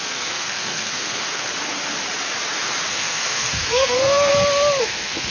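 Steady rush of a tall waterfall pouring into a pool. About three and a half seconds in, one drawn-out call lasting about a second rises in pitch, holds, then falls away.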